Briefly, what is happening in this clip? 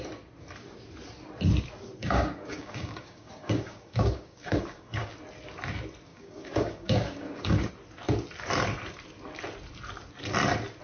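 Stirring and mashing guacamole in a glass bowl: a utensil scraping and knocking against the glass, with the wet squish of the avocado mash.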